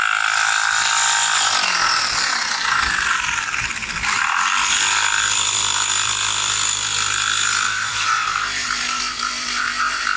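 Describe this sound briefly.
Electric jigsaw cutting a wooden board.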